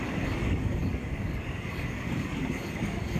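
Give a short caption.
An electric multiple unit (EMU) local train passing close by at speed: a steady, loud rumble of wheels and coaches on the track.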